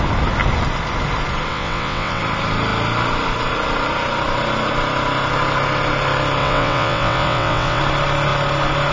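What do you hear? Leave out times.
Motorcycle engine running steadily while the bike is ridden, with a constant rushing noise over it.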